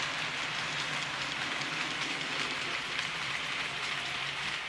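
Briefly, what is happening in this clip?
OO-gauge model freight train rolling past on its track: a steady rattle of small wagon wheels on the rails, full of tiny clicks, with a low hum beneath.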